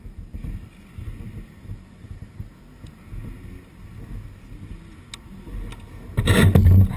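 Low, uneven wind rumble on the camera microphone. About six and a half seconds in, loud rustling and knocking take over for about a second, and it comes again near the end.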